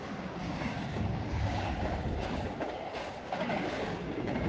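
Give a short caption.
A fast intermodal freight train's cars passing close by: the steady rush of steel wheels on rail with clickety-clack over the rail joints. The rumble swells and fades several times as groups of wheels go past.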